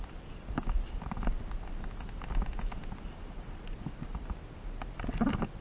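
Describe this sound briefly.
A rock climber's hands, shoes and rack knocking and scuffing against the rock in irregular bursts as he moves up the crag, with a low wind rumble on the microphone.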